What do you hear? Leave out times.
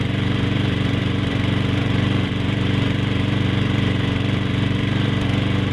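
Troy-Bilt push mower's Briggs & Stratton 675 Series single-cylinder four-stroke engine running at a steady speed, heard close to the muffler. It runs evenly without surging, its carburetor freshly cleaned.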